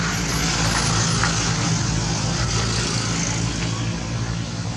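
A motor vehicle's engine running: a steady low hum under a hiss that swells over the first couple of seconds and then eases off.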